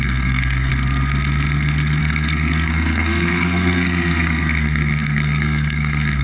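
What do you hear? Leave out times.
BBV2+2 hovercraft's engine and fan running under way, loud and continuous.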